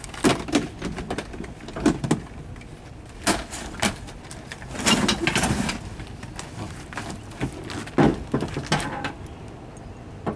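Scattered clicks, knocks and light rattles of gear and plastic containers being handled in the bed of a pickup truck, with a sharper knock about eight seconds in.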